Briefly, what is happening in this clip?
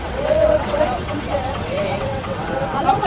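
Several people talking and calling out.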